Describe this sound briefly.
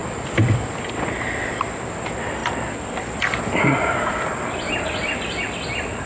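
Scattered sharp clicks and a knock from a hand blind-rivet gun being handled and worked, over a steady high drone of insects.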